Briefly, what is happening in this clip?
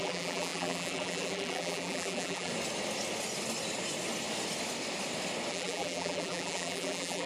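Open freight wagons rolling past.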